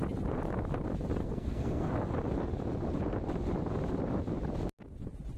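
Wind buffeting the microphone: a loud, steady noise weighted to the low end, breaking off abruptly about four and a half seconds in.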